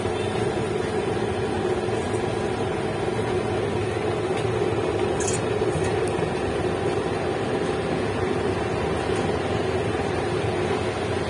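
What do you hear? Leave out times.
A steady mechanical hum with a constant low tone, like a fan or small motor running.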